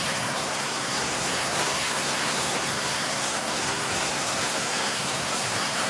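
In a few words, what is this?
rain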